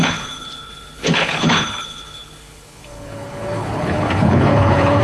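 Three short metallic clicks, each followed by a brief bell-like ring, near the start. Then, from a little past halfway, the engine and digging noise of an excavator in an open pit fades in and grows louder, with a steady hum.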